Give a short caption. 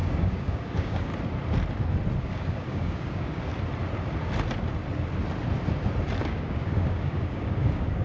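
Steady wind rumble on the microphone of a moving bicycle, a low, even noise with no break.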